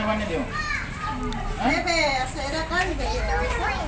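Several voices, children's among them, chattering and talking over one another.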